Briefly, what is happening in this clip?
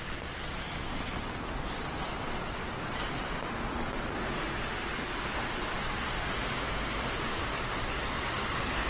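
Steady rain falling.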